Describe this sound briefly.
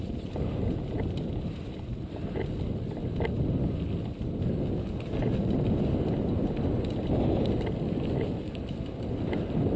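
Wind rushing over the microphone as a mountain bike rolls over rough, potholed asphalt, with tyre and road rumble and a few sharp clicks and rattles from the bike over bumps.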